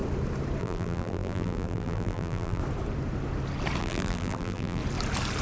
Heurteauville, France - Boats
Two boats passing by on the Seine river, The Nirvana, a barge coming from Lyon, and the Beaumonde, a cargo transporting containers.